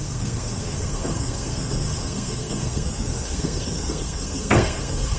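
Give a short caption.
Insects chirring steadily at a high pitch.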